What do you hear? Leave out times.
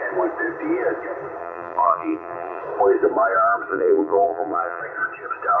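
Voices of distant CB stations coming from a Yaesu FT-450 transceiver's speaker as it is tuned across 27 MHz channels: thin, narrow-band radio speech with noise, none of it clearly intelligible.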